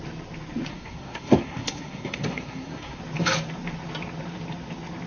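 Kitchen utensil handling at the stove: a few light clicks and one sharp knock about one and a half seconds in, then a brief scrape about three and a half seconds in, as a kitchen knife is set down and a frying pan with an egg crepe is picked up and worked with chopsticks. A low steady hum runs underneath.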